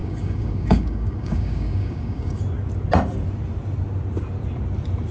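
Two chops of a Chinese cleaver through cooked chicken onto a wooden cutting board, about two seconds apart, the second the louder.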